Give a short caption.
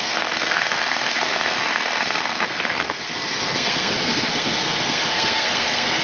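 A Cessna 172N's Lycoming O-320 four-cylinder engine and propeller droning steadily at climb power after takeoff, heard through the headset intercom with a steady electrical hum.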